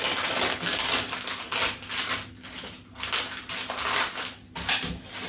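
Crinkling and rustling of a paper instruction sheet and a small plastic accessory bag being handled and opened: an uneven run of short crackles.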